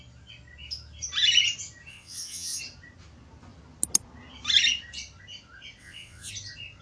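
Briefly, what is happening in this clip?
Cockatiel singing.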